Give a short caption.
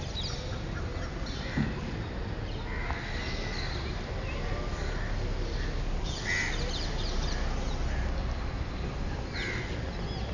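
Crows cawing, several short calls scattered through, over a steady low rumble.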